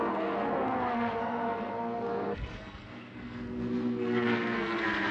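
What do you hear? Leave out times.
Formula One racing car engines passing at high revs: the first pass falls steadily in pitch as the car goes by.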